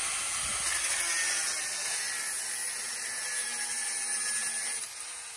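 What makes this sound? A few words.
angle grinder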